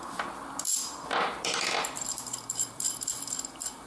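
Small metal hardware clinking and knocking as a threaded rod with washers is handled against a wooden workbench: a few sharp clicks, most of them between one and two seconds in, then lighter ticks.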